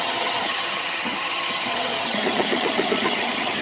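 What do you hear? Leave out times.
Dagoma 3D printer printing: its stepper motors whine in short steady notes that jump from pitch to pitch as the print head and bed move, over a steady hiss, with a few sharp clicks.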